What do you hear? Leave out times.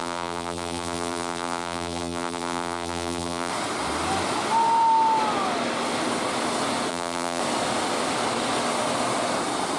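Steady rushing of rough surf and wind.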